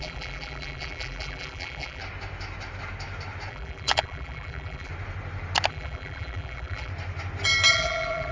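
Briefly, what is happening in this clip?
Diesel locomotive (Hyundai Rotem 3021) approaching, its engine hum growing louder.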